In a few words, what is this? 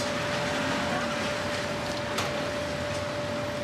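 traffic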